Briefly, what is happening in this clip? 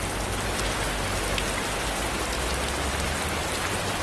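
Steady rain falling on leaves in woodland: an even hiss, with scattered sharp taps of single drops.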